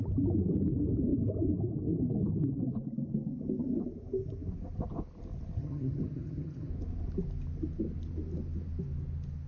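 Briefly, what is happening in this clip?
A scuba diver's exhaled air bubbling out of the breathing regulator, heard underwater through a camera housing.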